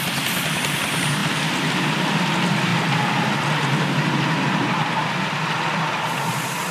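Ride-on miniature passenger train rolling past close by: a steady rumble of coach wheels on the track with a faint steady whine, swelling as the coaches pass and easing off toward the end.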